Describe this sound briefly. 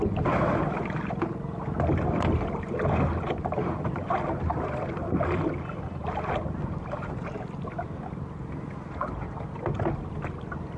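Water slapping and lapping against the hull of a small outrigger boat.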